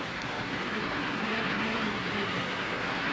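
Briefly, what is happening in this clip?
A boat under way: a steady hiss of water wash along the hull.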